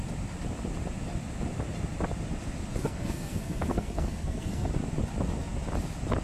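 Sea surf washing in over a rocky shore: a steady low rumble of waves with repeated splashes of water among the rocks, and wind on the microphone.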